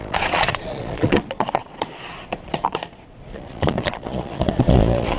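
TSA locks being put on a hard plastic rifle case: an irregular series of sharp clicks and knocks of the locks and handled case.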